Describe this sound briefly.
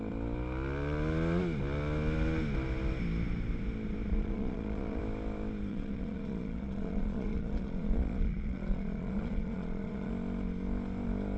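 A 2006 Kawasaki KX250F's single-cylinder four-stroke engine running under a rider on a dirt trail.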